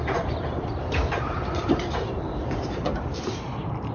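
A bird cooing faintly over a steady low rumble of outdoor background noise.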